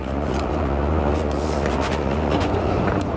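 Railway station platform noise: a steady low hum and rumble with many short clicks and taps scattered through it.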